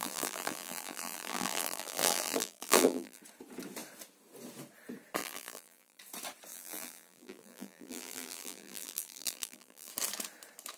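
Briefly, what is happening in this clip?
Plastic packaging crinkling and tearing in irregular bursts as a bubble-padded mailer is opened and a clear plastic bag is handled.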